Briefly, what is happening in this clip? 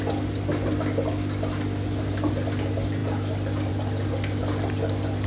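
Steady low hum of running aquarium equipment, with faint scattered ticks and drips of water.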